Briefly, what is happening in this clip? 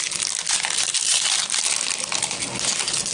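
Foil wrapper of a trading card pack being torn open and crinkled by hand.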